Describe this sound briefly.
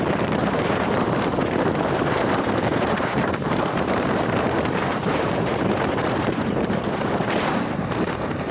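Wind rushing over the microphone of a motorcycle riding at highway speed, about 84 on the speedometer, mixed with engine and road noise.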